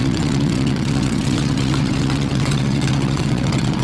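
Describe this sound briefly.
Yakovlev Yak-3 fighter's piston engine running as the aircraft taxis.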